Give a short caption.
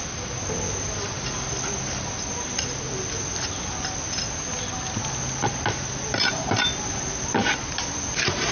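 A metal spoon clinks and scrapes in a stone bowl while stirring marinating beef.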